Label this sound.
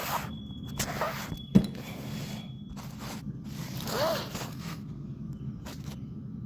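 truck engine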